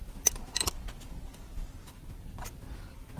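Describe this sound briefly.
Small metal parts and hand tools clinking and clicking while a hose clamp is fitted on a fuel line.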